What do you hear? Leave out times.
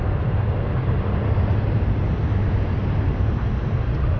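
Steady low outdoor rumble, even throughout.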